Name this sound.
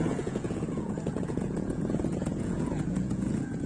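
motorcycle engine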